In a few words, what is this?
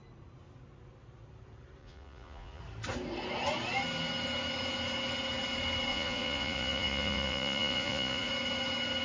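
lathe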